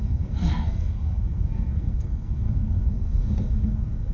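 Wind buffeting the camera's microphone: a steady low rumble, with one brief higher noise under a second in.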